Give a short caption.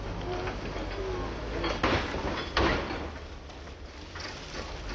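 Off-road Jeep Wrangler's engine running with a steady low rumble, mixed with outdoor noise and faint voices.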